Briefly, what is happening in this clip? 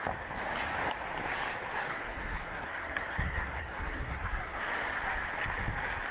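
Ice skates gliding and scraping across a rink in a steady hiss, with wind buffeting the microphone in low, uneven gusts as the skater moves.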